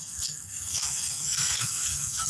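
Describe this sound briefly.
Dry rice stalks being cut with a hand sickle and gathered: irregular crackling and rustling of straw, stroke after stroke.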